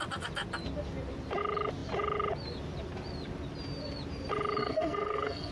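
Telephone ringback tone heard over a phone's loudspeaker: two double rings, each a pair of short beeps, about three seconds apart, as the outgoing call rings without being answered.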